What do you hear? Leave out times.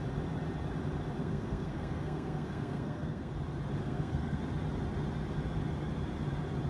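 Steady cabin noise of a Boeing 757-200 airliner, engine and airflow drone with a low hum.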